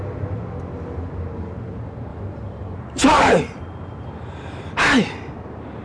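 A man crying out in distress twice, two short loud sobbing wails about two seconds apart, each falling in pitch.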